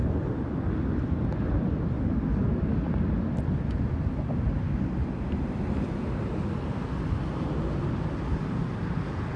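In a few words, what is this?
aircraft engine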